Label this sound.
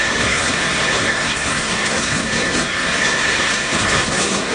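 shower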